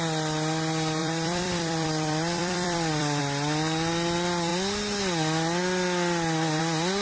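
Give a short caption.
Stihl MS 361 two-stroke chainsaw revved in short bursts, dropping back between them.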